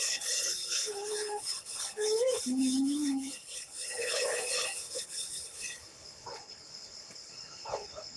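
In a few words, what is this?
scrubbing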